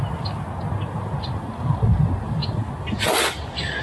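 Wind buffeting the microphone by a flowing river, a low uneven rumble with a few faint ticks, and one short sharp hiss about three seconds in.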